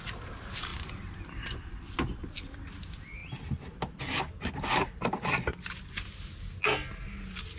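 Objects being handled: a series of irregular clicks and knocks with some rubbing, the sharpest knock about six and a half seconds in, over a steady low rumble.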